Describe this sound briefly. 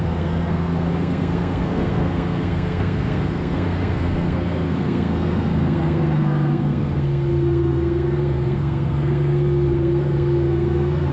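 Car engine running at a steady cruise with road and wind rush.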